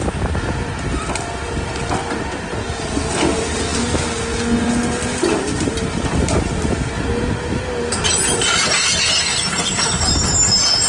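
CAT 320 hydraulic excavator running with a steady tone while its bucket rips through brush, with branches cracking and snapping. The crackling of breaking wood grows dense about two thirds of the way in.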